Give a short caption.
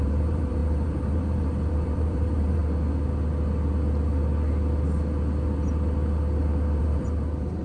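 Steady in-flight cabin noise of an Airbus A320 heard from a window seat over the wing: engine and airflow drone with a deep hum at cruise.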